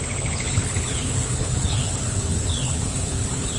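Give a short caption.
Killdeer calling.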